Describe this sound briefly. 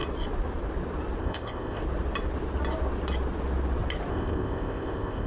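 Metal spoon clinking and scraping against a ceramic plate while scooping fried rice: about half a dozen light, irregular clinks over a steady low hum.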